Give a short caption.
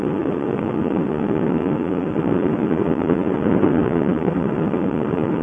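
Steady rush of riding wind buffeting the microphone together with the engine and road noise of a Honda motorcycle cruising at speed on an open road.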